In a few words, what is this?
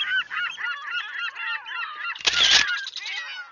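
bird flock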